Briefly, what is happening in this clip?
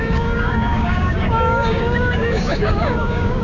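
Many voices talking, laughing and calling out at once inside a crowded bus, over the steady low rumble of the moving bus.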